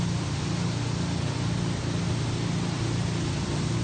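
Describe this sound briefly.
A tour boat's engine running steadily, heard from inside its windowed passenger cabin.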